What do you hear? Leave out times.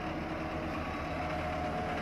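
Heavy diesel engines running steadily as a large mining excavator loads a dump truck.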